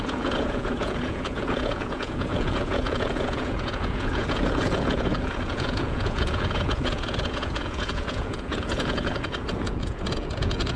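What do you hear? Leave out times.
Mountain bike being ridden along a trail: a loud, steady rush of tyre and wind noise, with frequent small rattles and knocks from the bike.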